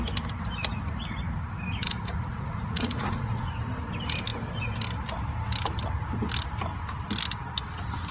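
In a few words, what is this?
ratchet wrench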